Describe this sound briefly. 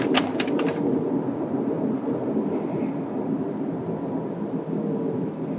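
Inside an automatic Mercedes-Benz car pulling away from the kerb.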